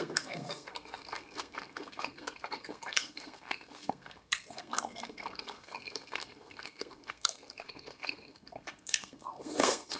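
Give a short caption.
Close-miked eating sounds: moist chewing of stir-fried noodles and mussels, and crackly crunching bites of crispy glutinous-rice-battered sweet-and-sour pork (chapssal tangsuyuk), loudest in several spells of crunching.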